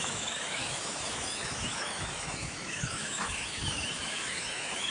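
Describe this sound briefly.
Several electric radio-controlled racing cars running flat out, the high whine of their brushless motors rising and falling with throttle, several pitches overlapping.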